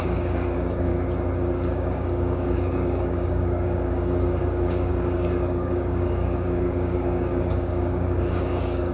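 A steady low hum with a constant droning tone, like an appliance or air conditioner running in the room. There are a few faint soft rustles and clicks as a cloth face mask is handled.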